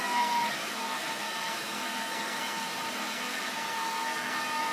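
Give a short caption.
HP ProLiant DL rack server's cooling fans spinning up during power-on self-test.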